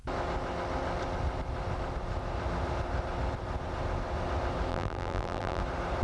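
A brief low rumble of train wheels opens the sound. After it, the diesel engine of a DE II diesel-electric multiple unit idles steadily with an even hum, heard from aboard while the train stands at a red signal.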